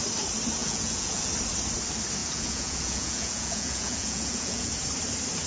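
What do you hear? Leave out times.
Shallow mountain stream running over rocks: a steady, even rush of water.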